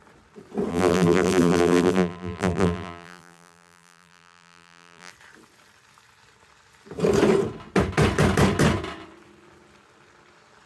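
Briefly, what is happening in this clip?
Spatula stirring thick fuki miso, a paste of butterbur buds, walnuts and miso, in a nonstick frying pan: three loud bouts of scraping, squelching strokes.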